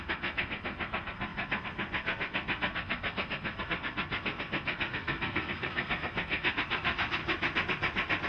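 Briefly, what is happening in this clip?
NSW steam locomotive 3801 working hard with a train, its exhaust beating rapidly and evenly and growing louder as it draws nearer.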